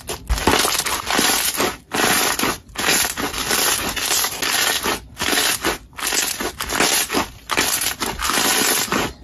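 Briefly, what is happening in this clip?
Textured slime being pressed and kneaded by hand.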